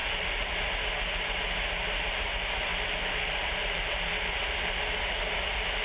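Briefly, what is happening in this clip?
Steady drone of a Sonex light aircraft's air-cooled VW-based flat-four engine, mixed with wind rushing over the externally mounted camera, unchanging in level throughout.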